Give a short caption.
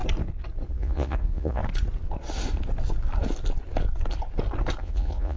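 Close-miked eating sounds: a person chewing and biting food, with many short, irregular mouth clicks and crackles.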